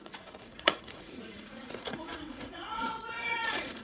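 Food packaging being handled on a kitchen counter: a plastic bag rustling and a cardboard takeout box being opened, with one sharp click about a second in. A faint voice speaks near the end.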